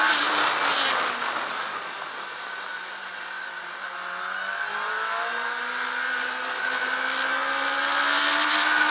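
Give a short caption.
Sport motorcycle engine heard from on board on a racetrack, its pitch climbing in steps through the gears and falling back on deceleration for the corners several times over.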